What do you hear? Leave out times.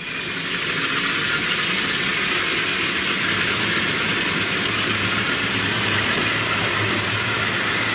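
Hornby Dublo Co-Co 3232 model diesel's ring-field motor and wheels running on three-rail track with a rake of wagons.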